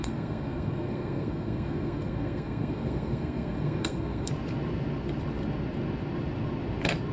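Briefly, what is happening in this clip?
Small sharp clicks and taps of a soldering iron and hand tools against a circuit board over a steady low hum.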